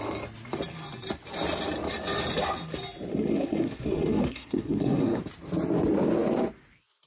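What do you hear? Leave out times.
Foil-covered metal buckets being handled and set into a wood-fired brick oven: foil crinkling, with metal scraping and clinking on the oven floor, in two long stretches separated by a pause.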